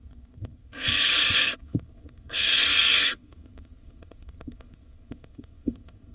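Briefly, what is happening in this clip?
Barn owl nestlings giving their raspy hissing begging calls.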